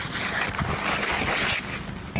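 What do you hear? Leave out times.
Plastic sheeting rustling and crinkling as it is pulled off the top of a half-built wall.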